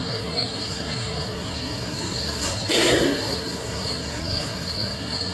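Chalk writing on a blackboard, with faint short squeaks from the chalk, over a steady low rumble of room noise. About two and a half seconds in there is one short, sharper sound.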